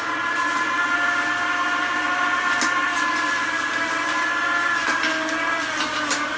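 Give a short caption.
Vertical slow juicer running with a steady motor whine as it crushes carrot pieces.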